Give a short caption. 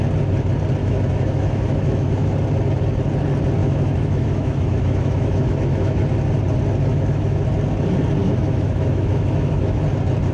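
Super stock race truck's engine heard from inside the cab, running steadily at low revs.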